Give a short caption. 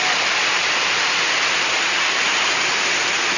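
Steady rush of water from a small waterfall spilling over rock into a pool.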